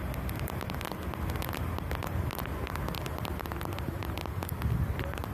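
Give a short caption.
A bus's engine droning low and steady with road noise, overlaid with frequent irregular clicks and rattles.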